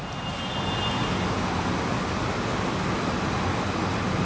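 Steady low rumbling background noise with a faint hiss, and a faint squeak of a marker writing on a whiteboard during the first second.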